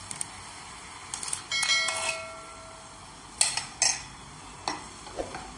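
Cookware clatter at a non-stick kadhai. About two seconds in a steel spoon clinks with a short ringing tone, then a wooden spatula knocks against the pan three or four times as the raw eggs are stirred into the masala.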